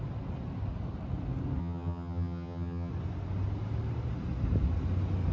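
Ford E-150 cargo van's engine idling steadily with a low hum, growing a little louder toward the end as the open engine bay comes close.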